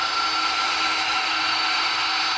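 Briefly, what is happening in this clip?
Airbus A330-223's Pratt & Whitney PW4000 turbofans at taxi idle: a steady, loud jet whine of several held tones over a rushing hiss.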